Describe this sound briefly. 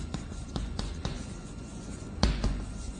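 Chalk tapping and scratching on a chalkboard as characters are written: a run of short, irregular taps and strokes.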